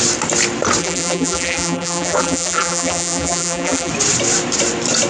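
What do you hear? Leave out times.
Wooden spatula stirring and scraping vermicelli around a metal pan.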